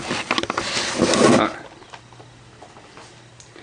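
Packaging of a Blu-ray/DVD case crinkling and rustling as it is being opened, a quick run of crackles and scrapes that stops about two seconds in.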